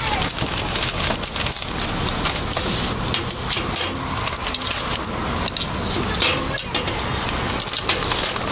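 Batter sizzling in hot cast-iron fish-shaped bungeoppang molds, with many short clicks and knocks as the hinged iron molds are handled.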